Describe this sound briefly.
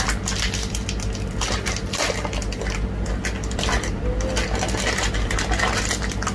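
A sweet wrapper being handled and opened: scattered crinkles and light ticks.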